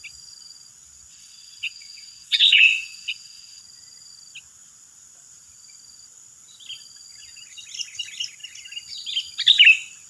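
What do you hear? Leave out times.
Sooty-headed bulbuls calling.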